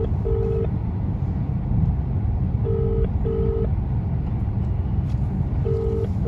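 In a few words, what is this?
phone ringback tone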